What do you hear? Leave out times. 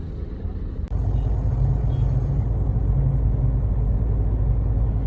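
Car cabin noise while driving: a steady low engine and road rumble.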